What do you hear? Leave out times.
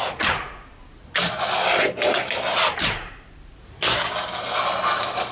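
Fingerboard tricks on a desk.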